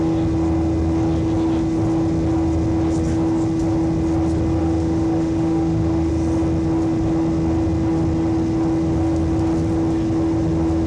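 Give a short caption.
Cabin noise of a Boeing 737-800 in its climb after takeoff: the CFM56 turbofans' steady drone with a strong, constant hum over a low rumble that slowly swells and fades. Loud on the phone's microphone.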